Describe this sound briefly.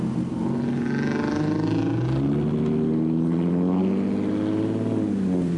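Nissan 350Z's V6 exhaust revving up hard as it pulls away.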